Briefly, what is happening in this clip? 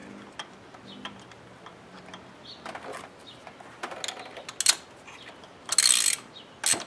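Hands working the plastic ignition coils and their connectors on a car engine: scattered clicks, scrapes and rattles.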